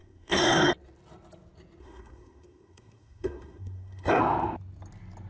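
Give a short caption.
Metal pick scraping and chipping hardened crust off rusted scissors on a wooden board.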